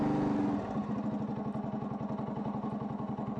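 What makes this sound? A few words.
motorcycle engine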